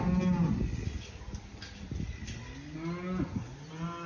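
Angus heifers mooing: a low call right at the start and another in the second half that runs on past the end, each arching up and falling in pitch.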